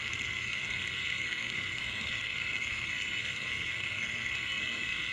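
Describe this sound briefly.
Film projector running: a steady mechanical whirr and clatter with no change in pace or level.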